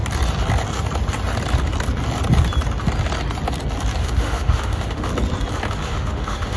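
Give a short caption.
Wind buffeting the microphone, with faint rubbing and handling of stiff saddle leather as a stirrup leather is pulled out from a western saddle.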